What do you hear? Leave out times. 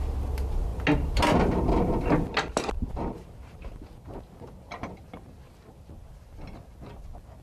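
A heavy white oak cant being turned and shifted on a sawmill bed with a cant hook: a string of separate wooden knocks and metal clunks as the timber drops and is pushed against the mill's stops.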